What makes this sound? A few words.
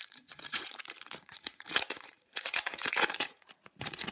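card pack wrapper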